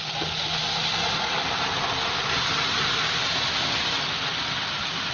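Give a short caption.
Fried vegetables sizzling in hot oil in a kadai.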